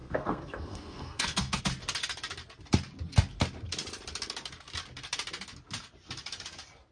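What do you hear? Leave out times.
Boxer puppy scuffling during a tug game on a wooden deck: many quick clicks and scrapes of claws and boots on the boards.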